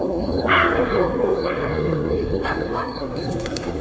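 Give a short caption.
Crow cawing in a film's opening ambience.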